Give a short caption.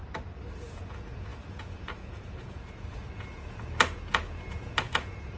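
Screwdriver driving the small retaining screw that holds an M.2 NVMe SSD to a desktop motherboard: faint ticks and scrapes over a low steady rumble.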